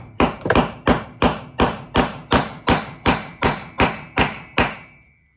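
Ball-pein hammer striking a copper cable lug on the anvil of a steel bench vise, about fifteen even blows at roughly three a second, metal on metal with a faint ring, stopping about four and a half seconds in. The lug's barrel is being hammered flat to crimp it onto the cable without a crimping tool.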